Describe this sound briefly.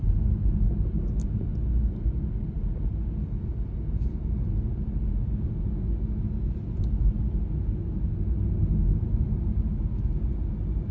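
Steady low rumble of road and engine noise inside a moving SUV's cabin, an MG Hector cruising at steady speed.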